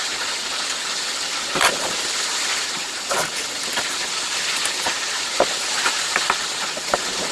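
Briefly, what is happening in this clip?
Scattered light clicks and knocks of small wooden segments being handled and set down on a wooden workbench during a glue-up, over low hiss.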